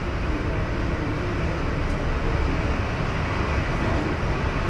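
Boeing 737-800's CFM56-7B jet engines at taxi power, a steady rushing noise that grows slightly louder as the aircraft comes closer.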